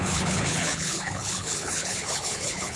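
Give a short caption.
Electric angle grinder cutting into the steel Vespa body.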